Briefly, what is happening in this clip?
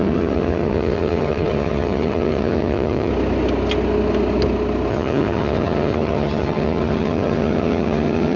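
Goldoni tractor engine running steadily.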